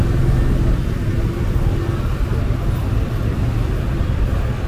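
A car passing close by, its engine hum easing off after about a second, over the steady rumble of street traffic.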